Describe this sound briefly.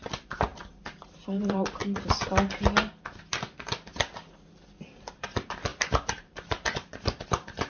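Tarot cards being shuffled by hand: a long run of rapid, crisp card flicks, with a few short pauses.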